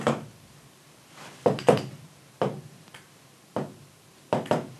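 A string of about eight short taps and knocks on a large touchscreen display as it is operated by hand, some coming in quick pairs, at irregular intervals.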